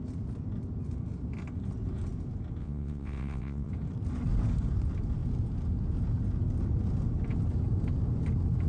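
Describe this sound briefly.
Cabin noise of an Airbus A340 airliner on final approach: a steady rumble of engines and airflow.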